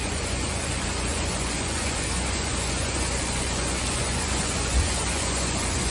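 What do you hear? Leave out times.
Heavy summer downpour: rain pouring steadily as a dense, even hiss.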